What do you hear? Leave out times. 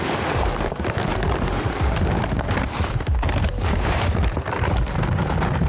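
Dry horse supplement feed poured from a 10 kg paper refill sack into a plastic bucket.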